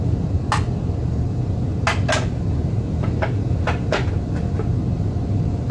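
Scattered sharp clicks and taps, about nine in all and some in quick pairs, as parts are handled during hand work on a small-block Chevy's HEI distributor, over a steady low hum.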